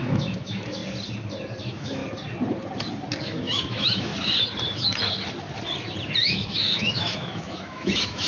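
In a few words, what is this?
bird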